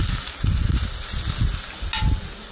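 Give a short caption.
Crushed garlic sizzling in hot oil in an enamel pan while a metal spoon stirs it.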